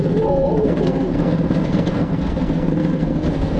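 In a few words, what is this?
roller coaster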